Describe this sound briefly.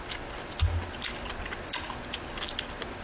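Close-miked eating.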